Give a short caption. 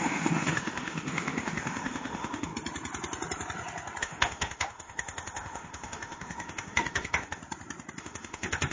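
Single-cylinder diesel engine of a two-wheel walking tractor running steadily under load as its cage wheels till a flooded paddy.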